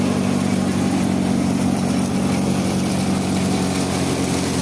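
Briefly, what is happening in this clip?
Tractor-driven wheat thresher running steadily as wheat stalks are fed in: the tractor engine and the thresher drum together make a constant loud mechanical drone.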